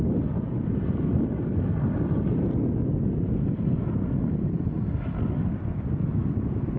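Two-blade Bell military helicopter flying past, its rotor and turbine giving a steady loud drone with a faint whine in it.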